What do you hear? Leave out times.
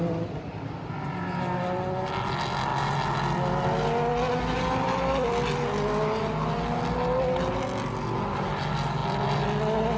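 Several endurance race cars at full throttle on the circuit, one after another.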